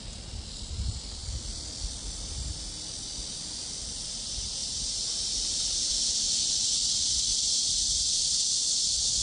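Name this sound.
cicadas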